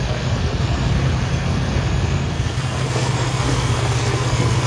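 Tour boat underway at speed: a steady low engine drone under a loud, continuous rush of water spraying off the hull.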